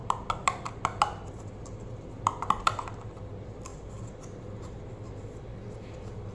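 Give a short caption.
Three short bursts of rapid metallic clicks and clinks from a round metal tin handled by gloved hands, over a low steady hum.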